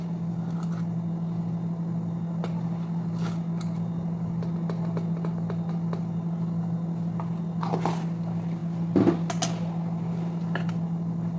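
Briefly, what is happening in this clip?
A teaspoon scraping and tapping in a small plastic tub of baking powder: a few light clicks.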